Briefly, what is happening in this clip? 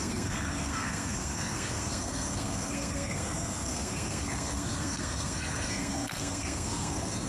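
Outdoor scrubland ambience: a steady high drone of insects with scattered short bird calls and a low rumble.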